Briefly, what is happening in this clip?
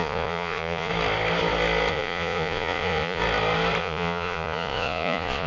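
Holden VE Commodore doing a burnout: the engine held at high revs, wavering slightly, while the spinning rear tyres squeal and skid on the spot, loud and continuous.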